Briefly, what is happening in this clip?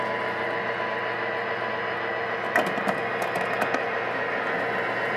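O-gauge model train cars rolling past on three-rail track.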